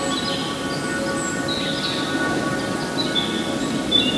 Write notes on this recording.
Recorded before the C19 Lockdown, in B-Format ambisonic on a Twirling720 mic with Android phone, interior of Rochester Cathedral during the exhibition Museum of the Moon